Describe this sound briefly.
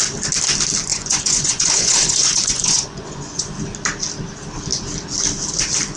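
Irregular crinkling and rustling in short hissy bursts.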